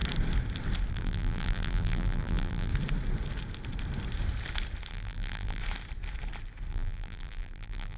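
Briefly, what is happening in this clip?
Strong blizzard wind buffeting a GoPro's microphone.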